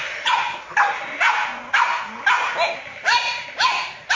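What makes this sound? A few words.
dog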